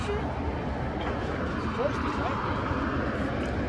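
Steady low rumble of outdoor background noise, with faint voices in the background.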